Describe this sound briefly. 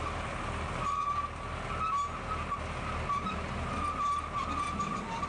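Komatsu GD625A motor grader working.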